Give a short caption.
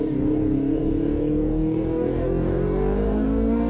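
Motorcycle engine running under way.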